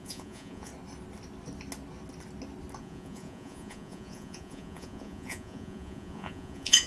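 A metal fork clicking lightly against a plate now and then, then a few louder clinks about six and a half seconds in as the fork is set down on the plate.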